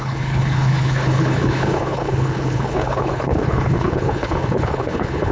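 Motorcycle engine running with a steady hum; from about three and a half seconds in, irregular knocks and rattles come in over the engine sound.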